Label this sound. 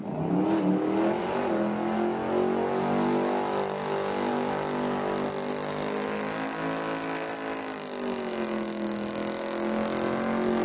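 pickup truck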